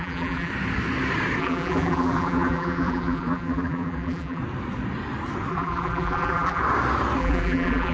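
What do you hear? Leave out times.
Two cars passing by on the street one after the other, each swelling up and fading away with tyre noise and engine.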